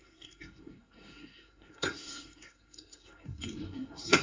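People chewing mouthfuls of noodles, faint and intermittent, with a sharp click about two seconds in and another near the end.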